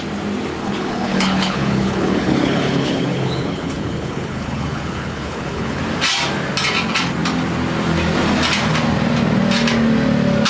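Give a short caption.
Metal stand parts clanking and knocking as they are handled.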